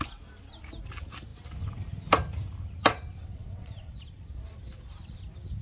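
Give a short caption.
Meat cleaver chopping a whole fish into pieces on a wooden chopping board: about six sharp chops at uneven intervals.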